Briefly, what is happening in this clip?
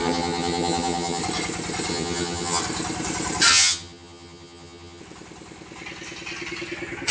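Concrete-block making machinery running with a steady, engine-like drone from the mortar mixer and the block press's vibrator motor.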